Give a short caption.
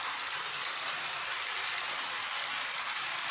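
KATO N-scale model train, a DF200 diesel locomotive hauling Seven Stars in Kyushu coaches, running steadily over plastic track, giving a fine, rapid, even clicking and rattling of wheels on rail.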